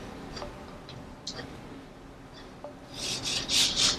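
Hands handling a cotton T-shirt on a table: a few faint taps, then from about three seconds in a run of fabric rustling and rubbing as the curtain-tape cords are pulled to gather the cloth.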